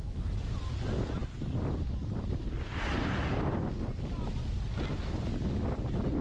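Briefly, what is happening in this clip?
Wind buffeting the microphone while riding fast down a groomed slope.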